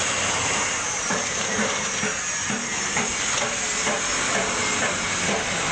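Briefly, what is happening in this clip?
Belt-driven tempe and cracker slicing machine running, its flywheel and blade turning with a steady hum as it cuts thin slices.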